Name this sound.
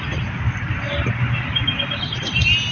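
bird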